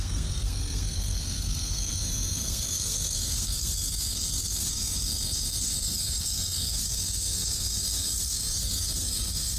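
Steady high-pitched insect chorus, like cicadas, buzzing without a break over a low outdoor rumble.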